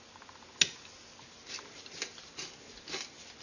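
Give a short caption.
Sharp metallic clicks and light taps as steel screwdriver bits are handled and fitted into the brass stem of a handmade multi-bit screwdriver.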